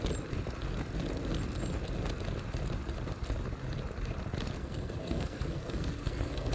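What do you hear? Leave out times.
O gauge model train rolling along its garden-railway track, heard from a camera riding on the train: a steady rumble of wheels on rail with many fine ticks.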